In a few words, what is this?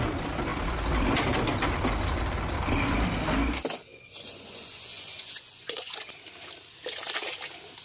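garbage truck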